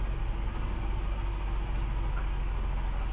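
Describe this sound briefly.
2017 Honda Accord running as it rolls slowly past at low speed, a steady engine hum with tyre noise.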